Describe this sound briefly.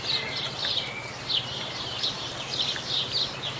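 Outdoor natural ambience: a dense, continuous high-pitched chirring chorus, with a few short, faint bird chirps scattered through it.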